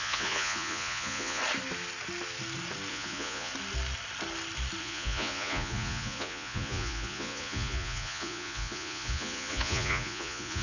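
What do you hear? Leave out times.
Metal spoon stirring raw Indian anchovies and spices in a clay pot: a steady hiss with a few sharp clinks of the spoon against the pot.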